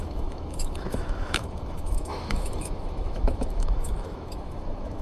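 Metal clicking and jingling of a spinnerbait's hook and blades being worked free from a largemouth bass's mouth, in a few scattered sharp clicks.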